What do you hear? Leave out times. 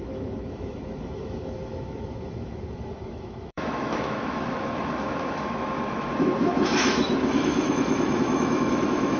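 JR Kyushu 415 series AC/DC electric train running, a steady rumble of wheels and running gear with a few sharp clicks.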